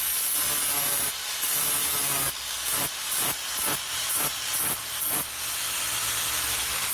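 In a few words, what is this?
angle grinder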